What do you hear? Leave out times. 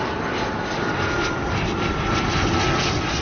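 Turbofan engines of Cessna Citation business jets on approach: a steady jet rush with high whistling tones that slowly fall in pitch.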